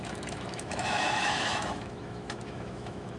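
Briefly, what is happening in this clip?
Manual push reel mower whirring as its spinning blades cut grass, stopping and starting several times as it is pushed in passes.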